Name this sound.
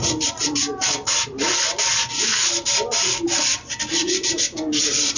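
sandpaper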